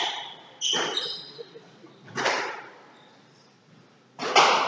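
Squash ball being struck and hitting the court walls, four sharp hits that ring briefly in the hall, the last the loudest. Sneakers squeak on the wooden court floor around the first two hits.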